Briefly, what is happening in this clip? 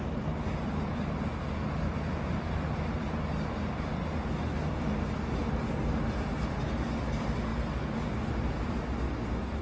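Steady low mechanical rumbling drone, unchanging in level and pitch.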